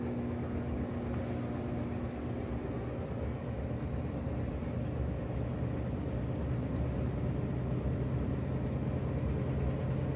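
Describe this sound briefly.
Steady machine hum with a low droning tone.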